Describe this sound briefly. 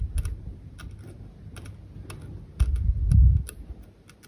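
Light, irregular clicks of a thin metal tool picking at the bent pins of a motherboard CPU socket, with a few dull low bumps of hand handling.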